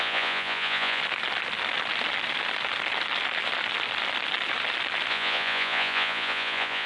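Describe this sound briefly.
Rain falling on a tent's flysheet, heard from inside the tent: a dense, even patter of many small drop hits.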